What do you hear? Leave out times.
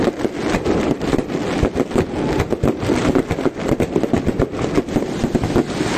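Aerial firework shells bursting in a rapid-fire volley.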